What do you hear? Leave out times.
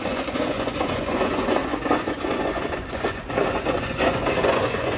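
Electric beer-crate kart driving on asphalt.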